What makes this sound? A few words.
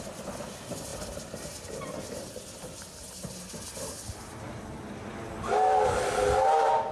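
steam locomotive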